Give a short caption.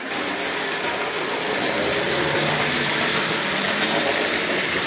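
Hornby OO gauge model trains running round the track, a steady rattling clatter of wheels on the rails with small motors running.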